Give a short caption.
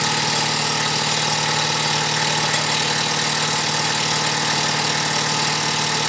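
Predator 212cc single-cylinder engine on a chipper shredder running rough and uneven at low speed.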